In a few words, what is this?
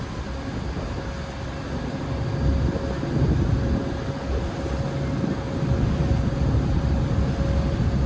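boat engine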